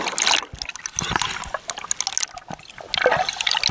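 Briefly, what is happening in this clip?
Water rushing and splashing around a camera riding down a waterslide.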